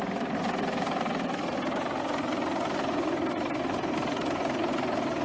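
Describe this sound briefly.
CH-53 heavy-lift helicopter's rotor and turbine engines running steadily while it hovers and climbs with another helicopter slung beneath it on a cable.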